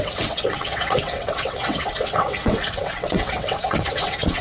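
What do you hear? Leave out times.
Running water trickling and splashing, with many small clicks and knocks in it.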